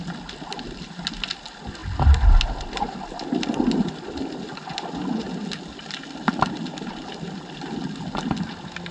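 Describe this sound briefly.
Underwater ambience.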